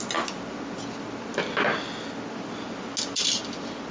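Small tools and parts being handled and set down on a work table: three short light clicks and clinks about a second and a half apart, the last the loudest.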